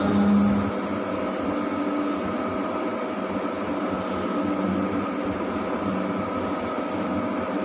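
Mantra chanting breaks off about half a second in, leaving a steady, even hiss with faint tones in it.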